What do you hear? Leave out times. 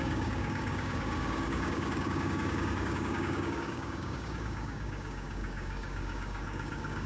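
Unimog 416's six-cylinder Mercedes diesel engine running while the truck is driven off, heard from inside the cab. Its pitch rises and falls several times as it is worked through the gears.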